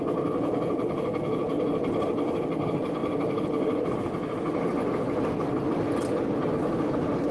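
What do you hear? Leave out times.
Coal-fired live-steam miniature locomotive and its riding car running on the track: a steady mechanical running sound of the engine's motion and wheels on the rails.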